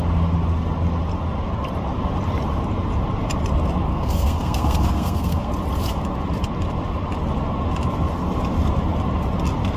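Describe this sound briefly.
Steady low road and engine rumble inside a car cruising on a highway.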